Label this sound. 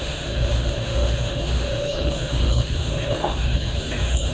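hum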